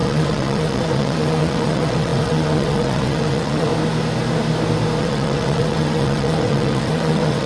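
Steady hum of a kitchen appliance over a faint hiss.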